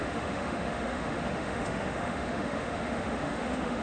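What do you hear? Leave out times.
Steady running noise of a Mercedes-Benz O-500RSDD double-decker coach at highway cruising speed, heard from inside the cabin: a continuous mix of tyre and road rumble with engine and drivetrain hum.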